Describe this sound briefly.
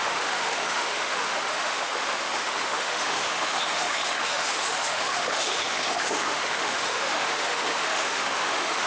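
Heavy rain falling on a sailboat's deckhouse roof and windows, heard from inside: a loud, dense, steady hiss.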